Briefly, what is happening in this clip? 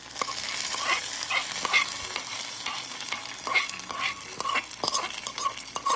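Hot tempering of mustard seeds, fenugreek, shallots and curry leaves in oil poured into a pan of fish curry, sizzling loudly from the moment it hits, with many sharp clicks and crackles.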